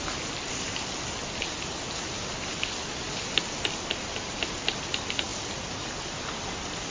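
Steady rain falling on dense forest foliage, with scattered sharp drip ticks that bunch together between about three and a half and five and a half seconds in.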